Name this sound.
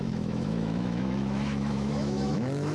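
jet ski engine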